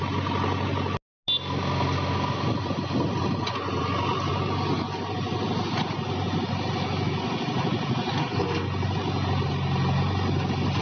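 JCB backhoe loader's diesel engine running steadily while the backhoe digs. The sound drops out completely for a moment about a second in, then the engine carries on unchanged.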